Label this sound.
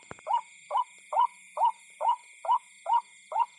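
animal call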